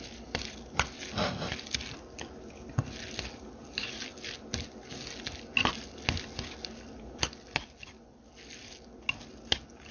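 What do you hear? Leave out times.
Wooden chopsticks mixing sauced noodles and shredded cabbage in an earthenware bowl: wet, sticky squelches with irregular light clicks of the chopsticks against the bowl.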